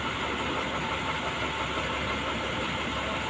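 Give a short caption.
Diesel engine running steadily at low revs, an even drone, while ballast hopper wagons move slowly along the track.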